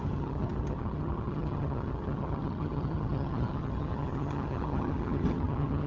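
Steady outdoor road-traffic noise with a heavy low rumble and a few faint clicks, cutting in abruptly a moment after the start.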